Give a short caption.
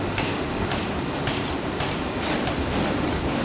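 D51 ring rolling machine rolling a red-hot steel ring.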